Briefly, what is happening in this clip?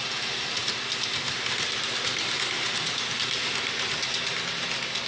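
N-scale model passenger train running on modular layout track, its wheels making small irregular clicks and ticks over the rail joints above a low room hum.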